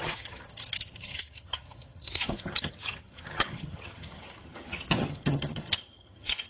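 Keys and metal gear jangling and clicking in irregular bursts, with one short, high beep about two seconds in, the loudest sound.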